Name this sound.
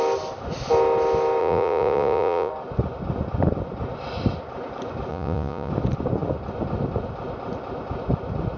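horn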